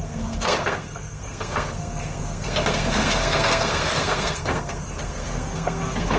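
Compact track loader's diesel engine running steadily as the machine drives up to the logs, with knocks and rattles from the tracks and grapple bucket, busiest around the middle.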